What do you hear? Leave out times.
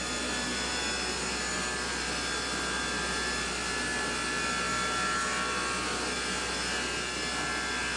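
A sawmill saw on an industrial cutting line is cutting through a squared log.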